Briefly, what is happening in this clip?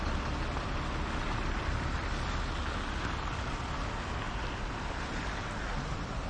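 Road traffic on a snowy city street.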